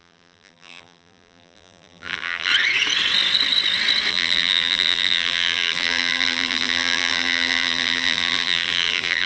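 Electric RC car's motor and gear drive whining as the car drives: the pitch rises as it speeds up about two and a half seconds in, holds steady and high, then falls away as it slows near the end.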